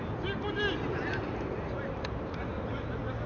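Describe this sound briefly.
Players' scattered shouts and calls during an outdoor five-a-side-style football match, over a steady low hum of urban traffic.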